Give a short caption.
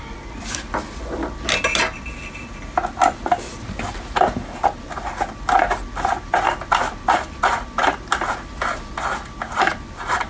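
Metal clicks and clinks of a cap screw being fitted and turned with a hex key.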